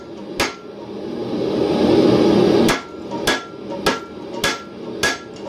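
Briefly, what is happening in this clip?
Heavy hammer blows on a red-hot steel tow ball held in tongs on an anvil, hot-forging it into a swage block.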